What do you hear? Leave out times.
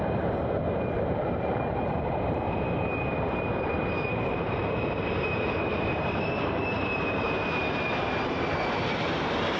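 F-35A's F135 afterburning turbofan running loud and steady as the jet takes off and climbs away.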